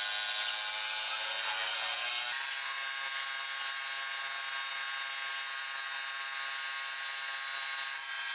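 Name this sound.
air compressor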